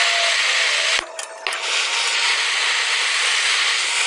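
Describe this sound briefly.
Oxy-fuel torch flame hissing steadily as it heats a hardened steel tool to temper it.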